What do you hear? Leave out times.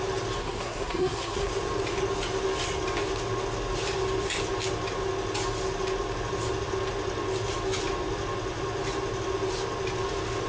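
A steady hum with a held tone, under scattered light taps and clicks as a thin wooden veneer is handled and pressed against a heated bending iron.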